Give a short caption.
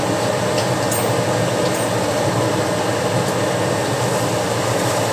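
Steady, even whir and low hum of a running fan.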